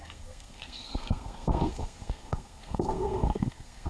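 Indistinct, muffled voices and a few knocks close to the microphone, with one sharp click about two and a half seconds in.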